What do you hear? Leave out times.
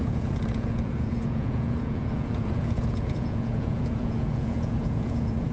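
Steady low rumble of a road vehicle driving along a highway, tyre and engine noise with a constant low hum running under it.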